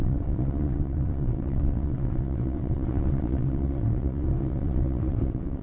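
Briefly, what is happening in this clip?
Steady rush of wind on the microphone and tyre rumble on asphalt from a bicycle descending at speed, a constant low roar with no breaks.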